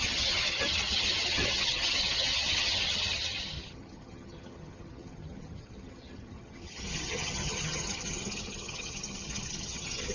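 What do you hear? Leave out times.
Chicken pieces sizzling in hot cooking oil in a steel karahi as they fry, a steady loud hiss.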